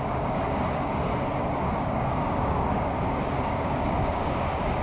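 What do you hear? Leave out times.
Singapore MRT train running at speed through a tunnel, heard from inside the carriage: a steady, even rumble and hiss of wheels on rails and running gear, with no breaks or changes.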